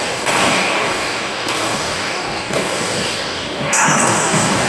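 Badminton rally: a shuttlecock struck by racquets, a few sharp pops about a second apart, ringing in the echo of a large hall.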